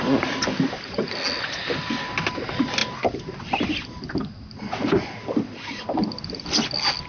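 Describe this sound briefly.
Scattered sharp knocks and clicks of fishing gear and movement in a boat, with a faint high tone that keeps coming and going.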